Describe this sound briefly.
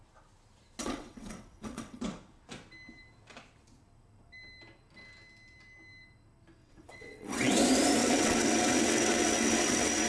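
Thermocook Pro M blender-cooker blitzing chillies into paste. After a few short beeps.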